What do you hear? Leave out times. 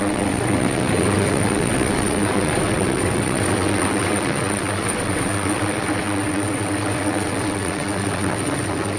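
Medical helicopter taking off and climbing away overhead: a steady, loud rotor thrum with a thin high turbine whine over it.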